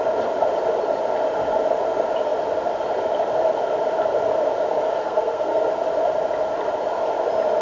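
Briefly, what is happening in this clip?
Steady mechanical hum heard underwater in a deep diving pool, even in level, with a few constant high tones running above it.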